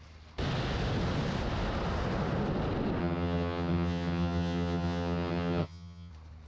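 Loud freefall wind rushing over a skydiver's camera microphone at terminal velocity, cutting in abruptly about half a second in and cutting off just as abruptly near the end, with a quieter outdoor background and a faint low hum on either side.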